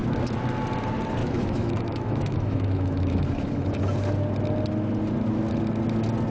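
A car engine running under light throttle, heard from inside the cabin while driving along a winding road, with tyre and road noise underneath. The engine note rises a little around the middle.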